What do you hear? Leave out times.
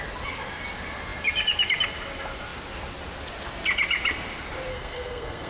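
Birds chirping over a faint low outdoor rumble.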